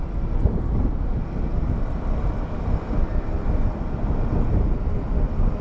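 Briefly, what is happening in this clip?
Wind buffeting a helmet-mounted microphone on a moving motorcycle: a loud, steady rumbling rush that does not let up.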